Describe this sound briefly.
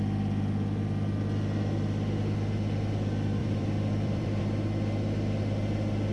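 Kubota BX23S compact tractor's three-cylinder diesel engine started: the starter cranks briefly.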